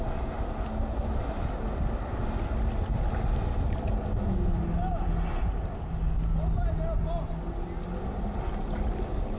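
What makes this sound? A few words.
jet ski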